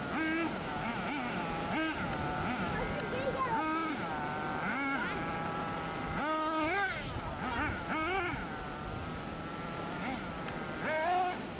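Nitro RC buggy's small glow-fuel engine revving hard and easing off again and again as it is driven over dirt jumps, its high-pitched whine rising and falling every second or so.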